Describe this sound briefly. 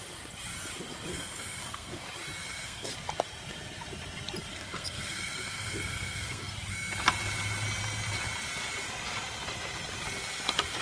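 Radio-controlled model Caterpillar D11 bulldozer's electric drive and gearing whining faintly in short spells that start and stop as it pushes dirt, with scattered sharp clicks.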